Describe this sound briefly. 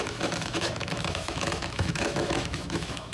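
Hands working with an adhesive sheet's paper backing, a nylon strap and EVA foam.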